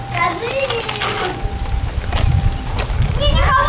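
A toddler's faint babbling in short, wordless bursts, once early and again near the end, over a low rumble on the microphone in the second half.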